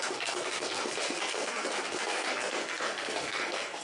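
Audience applauding: many hands clapping densely and steadily.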